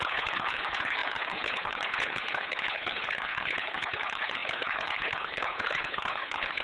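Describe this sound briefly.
Audience applauding.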